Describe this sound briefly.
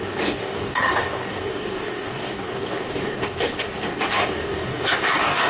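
Utensils and a steel kadai giving a series of light clinks and knocks as capsicum pieces are settled into a simmering curry, one clink ringing briefly. A steady low hiss runs underneath.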